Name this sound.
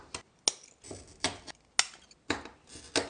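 glass cutter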